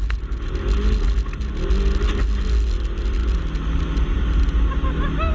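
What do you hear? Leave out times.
Polaris RZR XP 1000 side-by-side's engine revving up and down as it drives a dirt trail, over a heavy low rumble.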